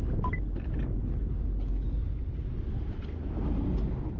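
Fishing ferry boat's engine running with a steady low rumble, wind buffeting the microphone over it, and a few faint clicks.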